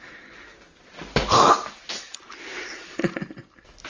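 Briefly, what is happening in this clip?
A handheld phone being jostled: about five sudden bumps and rustles, mixed with breathy snorts and gasps.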